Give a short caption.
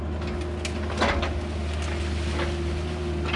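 Caterpillar excavator's diesel engine running steadily, heard from inside the cab.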